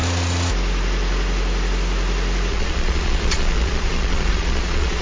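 Diesel engine idling steadily close by, a low hum that shifts abruptly lower and a little louder about half a second in. A single sharp click near three and a half seconds in.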